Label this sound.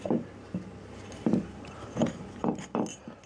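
motor parts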